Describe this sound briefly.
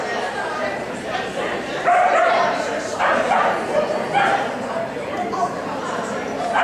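A dog barking and yipping repeatedly in loud bursts as it runs an agility course.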